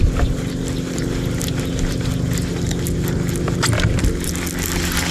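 A boat motor running with a steady hum, with scattered clicks and knocks from handling on the boat, one sharper knock about three and a half seconds in.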